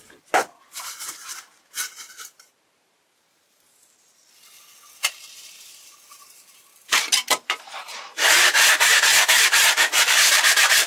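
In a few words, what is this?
sandpaper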